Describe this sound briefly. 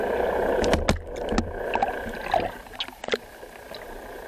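Water rushing and gurgling against an underwater camera's housing as it moves through the sea.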